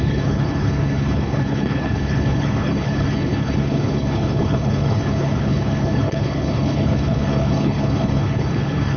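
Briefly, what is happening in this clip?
Helicopter in flight heard from inside the cabin: a loud, steady drone of engine and rotor with several steady whining tones above it.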